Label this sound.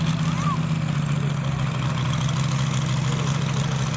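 model airplane engine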